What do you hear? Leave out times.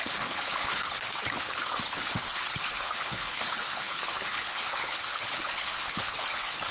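Small rocky stream running over stones and a little cascade: a steady splashing, trickling babble.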